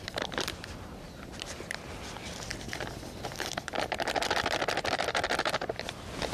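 Plastic boil-in-the-bag pouch crinkling and crackling as curry is worked out of it, with scattered clicks at first and a loud, rapid run of crackling from about halfway to near the end.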